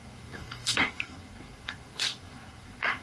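Sharp clicks of plastic felt-tip markers being handled while colouring: a handful of them at uneven intervals, the loudest a little after two seconds and about three seconds in.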